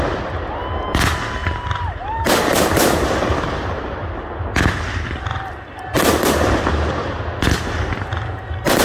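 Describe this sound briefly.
Fireworks display.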